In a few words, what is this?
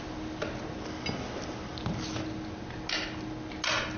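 clicks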